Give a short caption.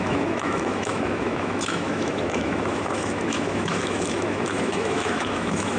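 A person chewing a mouthful of rice and fish eaten by hand, with close mouth and chewing sounds and scattered small sharp clicks, some from fingers working rice on a steel plate.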